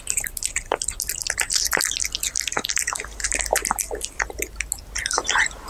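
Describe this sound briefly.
A cat chewing chunks of raw meat, close-miked: a quick, irregular run of wet smacks and sharp clicks of teeth on flesh.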